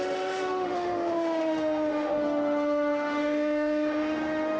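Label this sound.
race car engine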